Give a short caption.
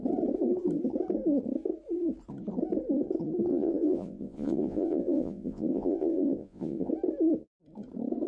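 Pigeon cooing.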